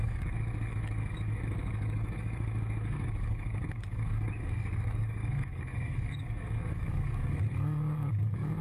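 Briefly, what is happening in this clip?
ATV engine running steadily under load on a dirt trail.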